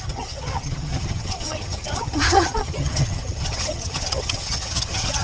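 Horses moving along a muddy track, their hooves thudding unevenly, with faint voices of nearby riders.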